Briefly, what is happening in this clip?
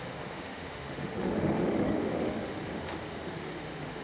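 Steady rain with thunder.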